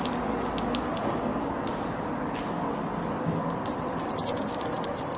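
A small hand-held rattle toy shaken in bursts: quick, bright, high-pitched rattling clicks, busiest near the start and again over the last second or so.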